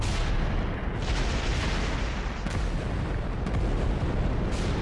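Loud, unbroken rumble of bomb blasts, a heavy low booming with fresh blasts surging in about every one to two seconds.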